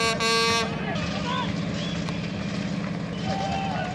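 A horn blown twice in quick succession, a short blast then a longer one, at a steady pitch, over a background of shouting voices from a crowd.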